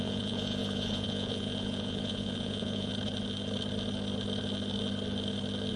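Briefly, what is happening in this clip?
Steady electric hum of a submersible pond pump, heard underwater through a camera housing. It is a constant low drone that does not change.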